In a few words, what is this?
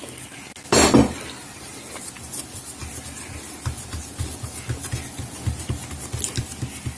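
dough patting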